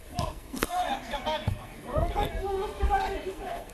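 Voices talking and calling out, with one sharp knock a little under a second in.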